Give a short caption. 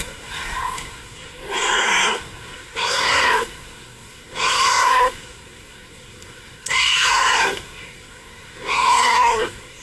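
A domestic cat meowing.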